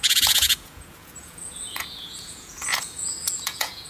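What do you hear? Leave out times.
AA batteries being pressed into a plastic four-cell battery holder: a series of sharp clicks and snaps as the cells go in against the metal spring contacts. Small birds chirp throughout.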